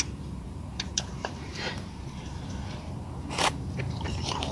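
Small plastic packet of gasket glue crinkling and crackling as it is handled and opened by hand, with scattered sharp clicks and one louder snap about three seconds in.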